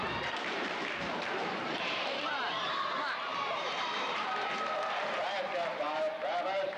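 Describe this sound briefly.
Gymnasium crowd shouting and cheering without a break, with a basketball being dribbled on the hardwood court.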